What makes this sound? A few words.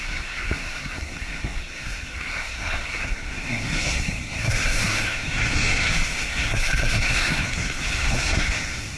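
skis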